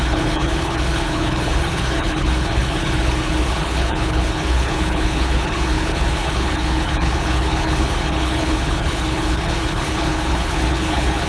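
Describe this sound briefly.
Branson 5025C compact tractor's diesel engine running at a steady speed while driving, heard from the driver's seat.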